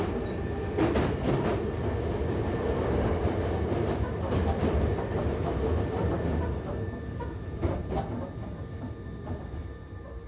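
Hankyu Kyoto Line electric commuter train heard from inside the car while running: a steady rumble of wheels on the track, with sharp clicks as the wheels pass over rail joints. It quietens somewhat near the end.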